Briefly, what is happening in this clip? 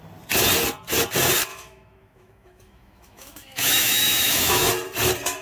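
Cordless drill boring a pilot hole through a thin steel garbage-can lid. It runs in three spells with short pauses between.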